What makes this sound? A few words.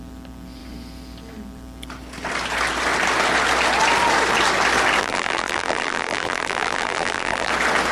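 applause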